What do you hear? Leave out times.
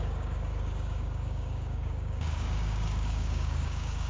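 Large engine running steadily.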